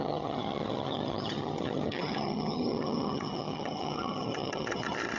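Outdoor ambience with a steady low rumble, like distant traffic. Near the end comes a burst of rapid, high chattering chirps from birds.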